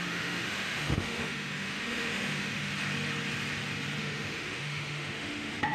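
Lamb pieces sizzling loudly in a hot steel wok as the sauce from their marinade is added and stirred in with a spatula. There is a short metal clank of the spatula against the wok about five and a half seconds in.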